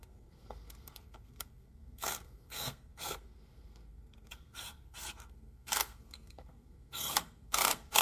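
Socket ratchet clicking in short bursts as the thermostat housing bolts are run in by hand, about seven bursts with the loudest near the end.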